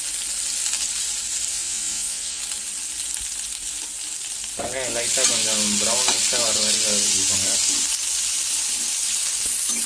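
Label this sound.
frying onions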